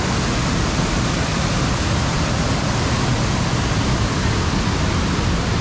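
Fast river rapids and cascades rushing, a loud, steady roar of white water.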